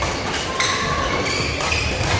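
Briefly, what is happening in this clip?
Badminton rally: sharp, repeated cracks of rackets hitting the shuttlecock, mixed with squeaks of court shoes on the hall floor and the thuds of players' footfalls.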